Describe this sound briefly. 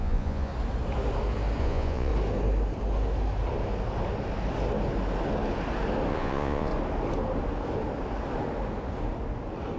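Inline skate wheels rolling fast over asphalt: a steady, continuous rumble with no letup.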